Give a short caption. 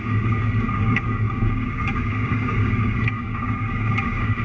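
Narrow-gauge train running along the track, heard from the cab.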